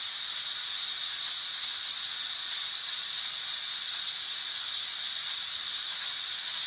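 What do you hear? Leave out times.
Artificial white noise: a steady, unchanging high-pitched hiss with almost nothing in the low end.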